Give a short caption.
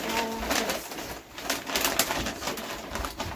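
Brown paper gift bags rustling and crinkling as they are handled and opened.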